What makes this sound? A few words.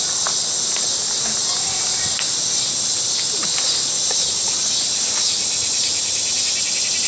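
insects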